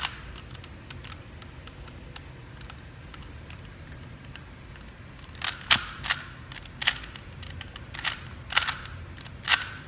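A plastic 3x3 Rubik's cube being twisted by hand: quick clicks and clacks as its layers turn. A short cluster of clicks comes at the start and faint scattered ticks follow. A run of louder twists comes over the last four seconds.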